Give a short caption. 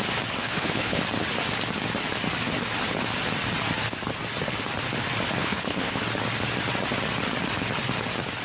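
Steady rain falling on wet ground, grass and puddles.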